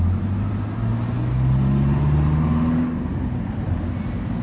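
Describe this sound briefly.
Steady hum inside a standing Tatra T4D tram.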